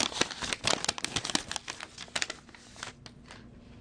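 White paper wrapping crinkling and rustling as hands unfold a small folded paper packet of trading cards, a quick run of crackles over the first two and a half seconds that thins out and goes quieter near the end.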